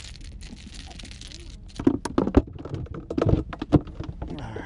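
A freshly caught fish being unhooked by hand. There is a steady hiss at first, then from about two seconds in a flurry of knocks, slaps and taps as the fish and tackle are handled.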